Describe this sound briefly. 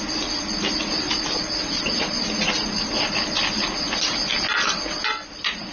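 Close-up eating sounds: rice noodles slurped and chewed, with many short clicks of a fork and spoon against a metal tray. Under it runs a steady high chirring of crickets.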